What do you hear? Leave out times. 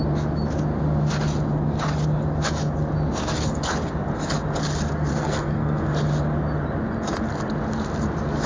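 Irregular crunches, scrapes and clicks of feet and a mountain bike moving over icy ground, over a steady low hum.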